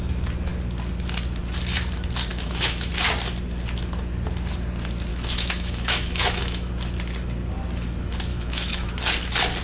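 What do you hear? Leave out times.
Foil trading-card pack wrappers crinkling and tearing open in short bursts.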